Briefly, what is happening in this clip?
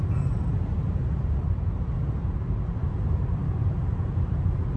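Steady road and wind noise inside the cabin of a 2001 Nissan Maxima GLE cruising on the freeway at about 75–80 mph: a constant low rumble of tyres and engine with wind noise, at an even level throughout.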